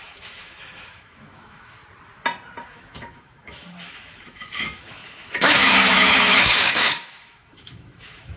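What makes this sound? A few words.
pneumatic screwdriver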